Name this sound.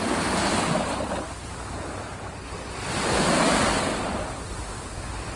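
ocean waves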